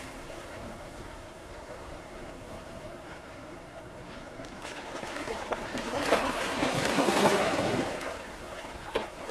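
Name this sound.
ocean waves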